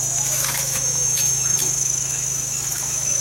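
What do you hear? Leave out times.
Insects chirring in a steady high-pitched drone, over a low steady hum. Scattered clicks and knocks from the aluminium pot and the firewood being handled.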